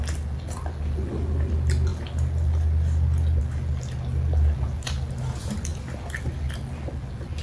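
Close-up eating sounds of people chewing roast chicken: wet mouth clicks and smacks at irregular moments, over a low steady hum.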